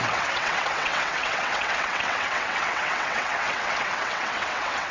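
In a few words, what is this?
audience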